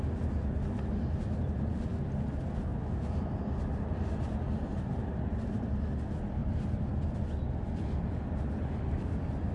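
Steady low rumble of wind buffeting the microphone while walking, with faint footsteps.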